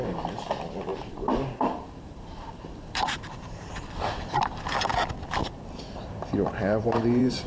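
Several sharp clicks and knocks of gear being handled on a shooting bench, coming between about three and five seconds in, with low indistinct talk before and after them.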